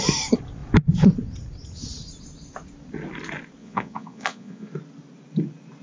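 Handling noise as a small bream is unhooked by hand in a boat: a short rustling burst near the start, a couple of low thumps about a second in, then a few scattered sharp clicks.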